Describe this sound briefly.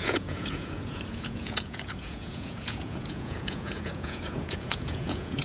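Eating sounds: chewing and crunching with many small sharp clicks and smacks, scattered irregularly, over a steady low background.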